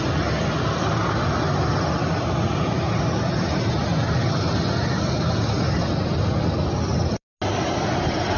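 Jet airliner engines running at low power as the plane taxis, a steady rumble mixed with outdoor noise. The sound drops out for a moment about seven and a half seconds in.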